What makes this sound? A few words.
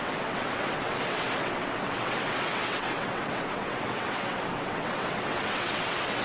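tape static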